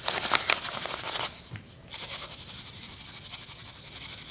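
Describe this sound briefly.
Graphite pencil shading on paper: a dry scratching rub of back-and-forth strokes, pausing briefly now and then.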